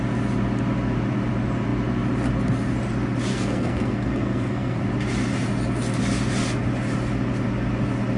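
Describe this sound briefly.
A steady low machine hum, with a few brief faint rustles.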